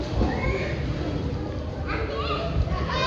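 Young children shrieking and calling out while playing in a swimming pool, with high squealing cries in the second half, over the sound of splashing water.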